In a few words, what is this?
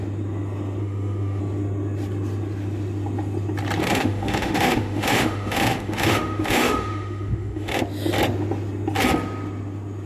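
sewing machine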